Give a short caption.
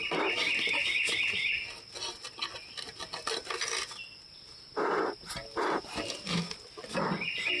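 Bee smoker bellows squeezed in repeated short puffs of air, fanning the smouldering leaves and pine needles to keep the fire from going out, with a few sharp metal clicks from the smoker. A bird trills in the background.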